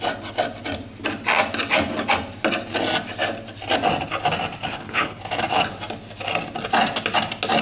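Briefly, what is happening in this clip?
A small Japanese carving knife (kuri kogatana) paring and scraping a wooden cup's handle.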